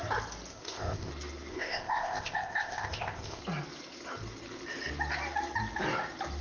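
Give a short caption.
Kitchen faucet running steadily into a stainless steel sink, with a man's short voice sounds now and then as his mouth burns from a very hot chip.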